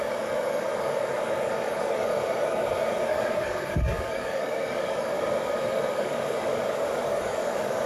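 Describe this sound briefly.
Handheld hair dryer running steadily, blowing wet acrylic paint outward across a canvas, with a faint steady motor whine in its rushing air.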